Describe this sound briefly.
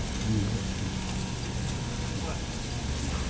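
Shopping cart pushed across a store floor, a steady low rumble from its wheels and frame.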